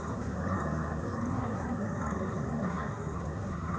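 Propeller airplane engine droning steadily overhead, with a sharp click just at the start.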